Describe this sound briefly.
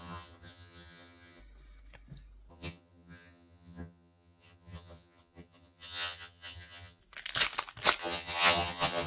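Trading cards being shuffled by hand with soft rustles and light clicks.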